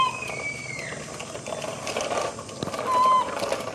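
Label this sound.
animal chirps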